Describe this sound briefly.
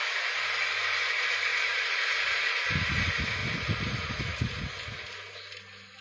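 Wood lathe running as it turns a geta bera drum shell, with a hand rubbing the spinning wood: a steady hiss over a faint hum.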